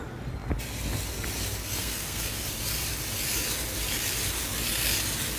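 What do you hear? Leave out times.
Thin streams of batter sizzling as they are drizzled in spirals from a jalar cup onto a hot nonstick tawa.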